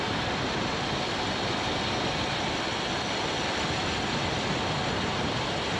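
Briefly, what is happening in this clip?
Steady rush of wind on a GoPro Hero 9's microphone from a road bike ride at speed on asphalt.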